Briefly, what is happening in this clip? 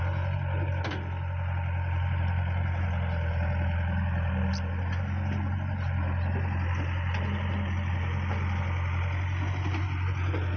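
Caterpillar E70B tracked excavator's diesel engine running steadily, a constant low drone while the machine works its bucket through wet mud.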